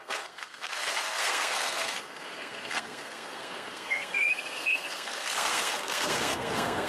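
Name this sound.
wind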